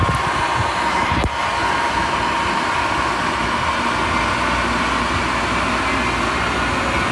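Amtrak ACS-64 electric locomotive rolling slowly past, giving a steady whirring hum with a faint high whine. A single sharp click comes about one and a half seconds in.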